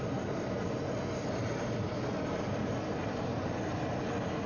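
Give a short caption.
Hand-held gas blowtorch running steadily as it sears pieces of fish on a hot stone plate: an even, unbroken rushing hiss.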